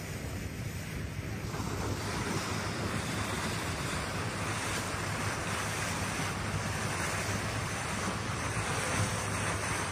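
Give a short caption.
Motorboat under way: water rushing past the hull and wind buffeting the microphone.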